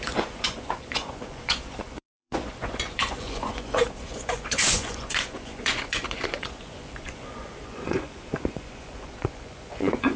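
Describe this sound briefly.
A person chewing food close to the microphone, with wet smacking clicks throughout.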